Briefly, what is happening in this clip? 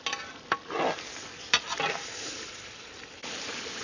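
A metal spatula scrapes and stirs masala-coated chicken frying in a large metal pot, in irregular strokes over sizzling.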